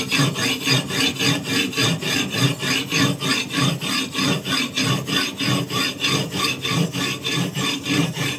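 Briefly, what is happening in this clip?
Abrasive on a guided-rod knife sharpener rubbing along the edge of a steel kitchen knife in a steady run of quick back-and-forth strokes, a dry rasping.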